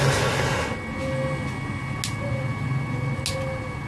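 Hands handling the red plastic handle of a soldering iron: a short rustle at first, then two light clicks about a second apart.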